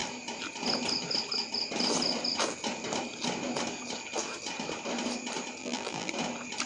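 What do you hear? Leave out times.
Close-up wet chewing, smacking and slurping of a person eating instant noodles by hand.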